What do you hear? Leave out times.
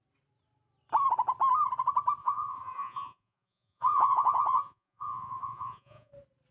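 Local-strain zebra dove (perkutut) cooing.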